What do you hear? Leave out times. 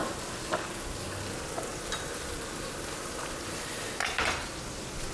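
Thick steaks sizzling steadily in a hot cast-iron skillet while they sear, with a few short clinks and knocks of kitchen utensils and dishes.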